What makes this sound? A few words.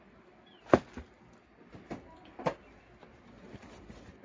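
cardboard box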